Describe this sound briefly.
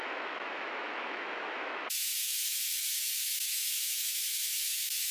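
Band-limited test noise for speaker channel matching, played in the right channel.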